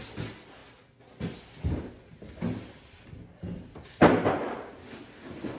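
Irregular knocks and rustles of objects being handled, coming about once a second, the loudest about four seconds in.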